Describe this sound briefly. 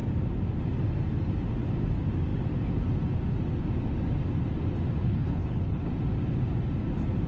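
Steady cabin noise inside an Airbus A320neo airliner descending on approach: an even rumble of engines and airflow, heaviest in the low range.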